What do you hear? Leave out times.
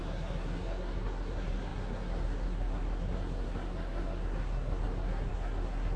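1954 Chevrolet's straight-six engine running steadily at idle as the car creeps forward at walking pace.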